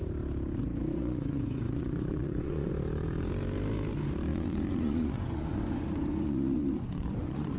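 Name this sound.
motorcycle engine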